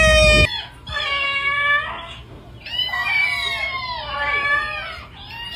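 A grey kitten's long, steady meow that cuts off abruptly less than half a second in, followed by several kittens mewing in short, high-pitched, overlapping calls that rise and fall.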